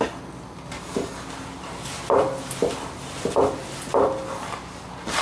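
Hands kneading soaked bulgur (cracked wheat) in a large metal tray, knocking against the tray about five times, each knock with a short metallic ring. The three loudest knocks come in the middle.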